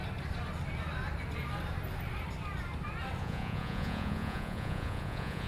Shenghou St., 宜蘭市東門里 - Festival
Road corner, Festival, Traffic Sound
Sony PCM D50+ Soundman OKM II